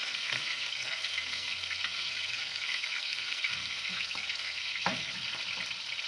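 Sliced tomatoes frying in oil in a pan, a steady sizzle, with a few faint clicks from a knife cutting an onion.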